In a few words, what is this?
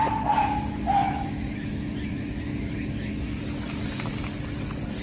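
animal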